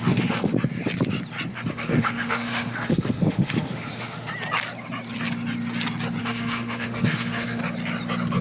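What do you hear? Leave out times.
A golden retriever and a cocker spaniel at play, giving short whimpers and yips and panting, over a steady low hum.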